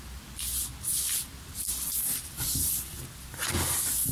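Tarot cards being gathered up and slid across a tabletop: several short, soft papery swishes, with a couple of light taps near the end.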